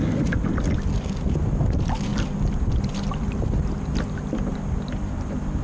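Water splashing and slapping against the hull of a Kyosho Seawind RC sailboat as it heels through choppy water, picked up by a camera on its deck, with wind rumbling on the microphone.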